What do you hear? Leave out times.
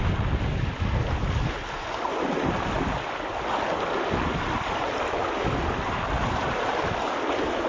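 Steady rush of flowing river water.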